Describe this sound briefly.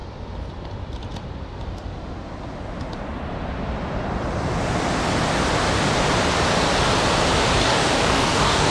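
Snowmelt water pouring over a dam's natural-overflow spillway, a steady rush of water.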